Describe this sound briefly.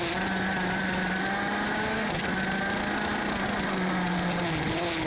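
125cc two-stroke kart engine at racing pace, loud and unbroken, its pitch rising and falling again and again as it is driven through the corners and down the straights, heard from on board the kart.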